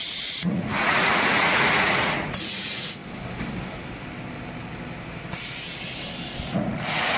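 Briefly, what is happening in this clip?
Snack food forming machine running.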